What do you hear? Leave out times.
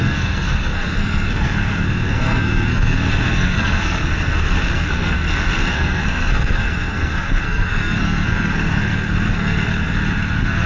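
Harley-Davidson Sportster Forty-Eight's air-cooled 1200 cc V-twin running under way, heard from the rider's seat over a haze of wind and road noise.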